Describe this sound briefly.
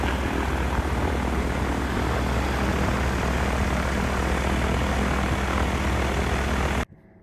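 Weight-shift microlight trike's engine and pusher propeller running, heard from the open passenger seat as a loud, steady low drone.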